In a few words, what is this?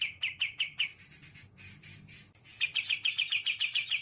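bulbul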